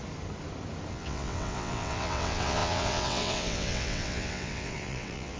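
A van driving past close by, its engine and tyre noise rising to loudest about halfway through, then fading.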